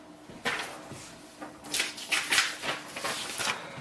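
Sheets of paper being handled at the printer, rustling irregularly with small clicks, busiest from about two seconds in.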